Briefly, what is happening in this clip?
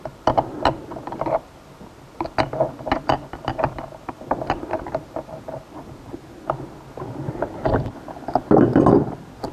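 Metal wrench and holding tool working the 65 ft-lb nut off the driven-unit shaft of a riding-mower CVT transmission: irregular metal clicks and clinks.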